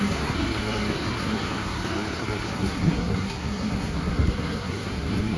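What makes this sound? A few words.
backhoe loader engine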